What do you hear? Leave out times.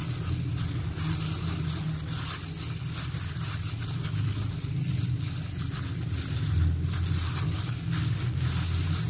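Plastic-bag-covered hand pressing and turning a chicken piece in a steel bowl of dry cornflour and flour coating: irregular soft crunching of the flour and rustling of the plastic, over a steady low rumble.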